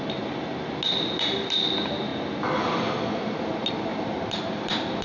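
Sharp metal-on-metal taps with a short bright ring: three in quick succession about half a second in, then four more spaced across the second half, over a steady workshop hum.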